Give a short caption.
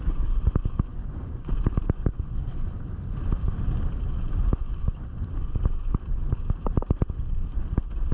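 Canyon Strive 6.0 enduro mountain bike riding down a rough bike-park trail, heard from a chest-mounted camera: a steady rumble of tyres over dirt with constant irregular rattles and knocks from the chain, suspension and frame.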